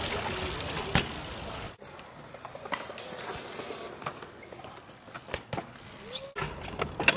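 BMX bike tyres rolling on concrete, broken by sharp knocks and clacks from the bike landing and hitting ledges and ramps. A cluster of knocks comes near the end.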